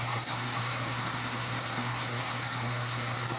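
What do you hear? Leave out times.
Mussels in their half shells sizzling on a hot grill pan, a steady hiss over a constant low hum, with a few faint clicks.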